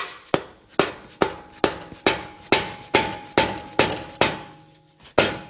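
Hammer blows on steel, about two a second, each with a short metallic ring, with a brief pause about three quarters of the way through. It is a hammer knocking on the BMW X5's front suspension to free the tie rod end.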